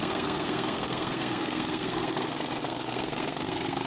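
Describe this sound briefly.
Go-kart engines running as karts pass close by, with a puttering engine note that rises in pitch as a kart accelerates.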